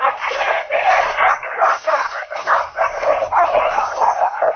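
A pack of hunting dogs barking and yelping in a dense, overlapping chorus, baying a wild boar.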